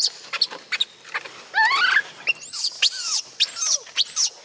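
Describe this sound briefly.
Infant long-tailed macaque crying: a rapid string of short, high-pitched squeaks.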